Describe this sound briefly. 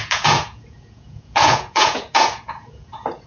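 Handling noise from a compressor pressure switch being reassembled by hand.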